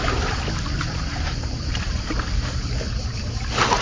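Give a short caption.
Seaside ambience with a constant low rumble, a steady high buzz of cicadas, and scattered faint voices and small sounds.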